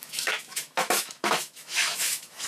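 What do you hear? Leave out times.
Cordless drill-driver driving confirmat screws into 18 mm chipboard cabinet panels in repeated short bursts.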